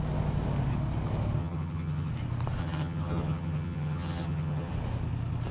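Motorcycle engine running steadily at low revs, its note shifting slightly about one and a half seconds in.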